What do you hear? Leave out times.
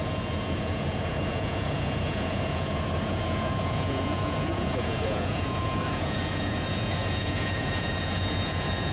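Milwaukee Road 261, a 4-8-4 steam locomotive, rolling slowly past at close range: steady running noise with several thin high tones that shift in pitch.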